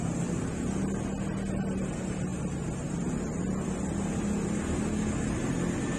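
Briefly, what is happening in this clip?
Motorcycle engine running while riding.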